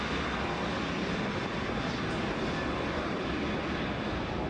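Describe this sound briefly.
Boeing 737's CFM56-7B turbofan engines spooling up to takeoff thrust for the takeoff roll.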